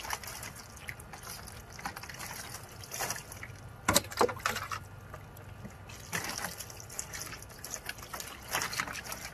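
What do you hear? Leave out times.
Rinse water poured from a plastic pitcher over a small wet dog, trickling and dripping into a plastic wading pool, with scattered short splashes.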